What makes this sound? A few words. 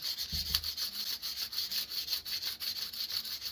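sandpaper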